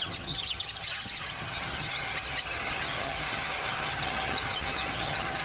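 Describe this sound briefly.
Steam locomotive running toward the listener, a steady hiss with light clicking.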